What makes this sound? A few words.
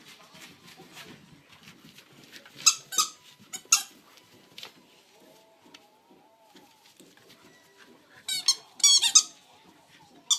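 squeaky toy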